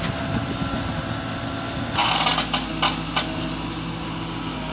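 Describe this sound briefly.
Diesel engine of a JCB backhoe loader running steadily at low revs, with a few brief rattles and clanks.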